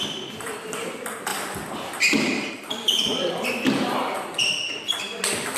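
Table tennis ball in a rally: several sharp hits of rubber paddles and bounces of the celluloid ball on the table, each with a short, high ring.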